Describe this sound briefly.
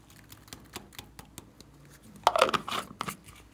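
Small plastic toy containers being handled and opened by hand: scattered plastic clicks, rustles and scrapes.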